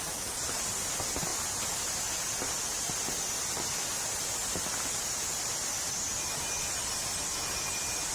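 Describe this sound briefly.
Stream and small waterfall rushing steadily: a constant, even hiss of falling and flowing water that does not change.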